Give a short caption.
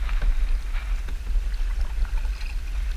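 Canoe paddle strokes in calm water.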